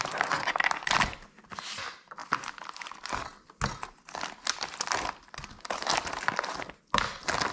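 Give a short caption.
Clear plastic film on a tray pack of raw chicken thighs crinkling and tearing as it is pulled open and handled: a fast, irregular run of crackles, with a few sharper knocks among them.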